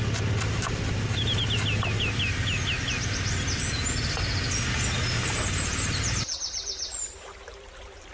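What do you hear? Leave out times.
Birds chirping over a steady low rumble and many sharp knocks or clicks.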